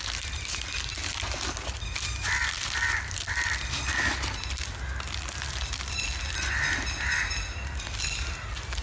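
Crows cawing: a run of about five caws a few seconds in, then two more later, over faint clicks and footsteps on tilled soil.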